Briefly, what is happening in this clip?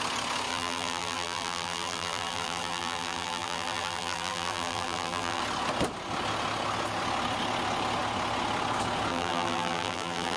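International digger truck's diesel engine running steadily.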